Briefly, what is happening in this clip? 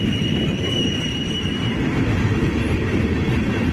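Freight train of gondola cars rolling past, a steady noise of steel wheels running on the rail.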